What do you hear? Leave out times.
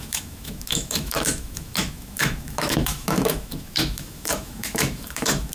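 Purple glossy slime clicking and popping as long nails poke and press into it.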